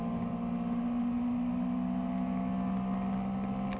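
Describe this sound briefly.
Honda S2000's four-cylinder engine droning steadily at speed with the top down.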